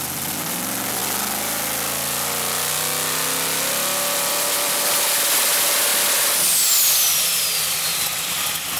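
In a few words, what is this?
car engine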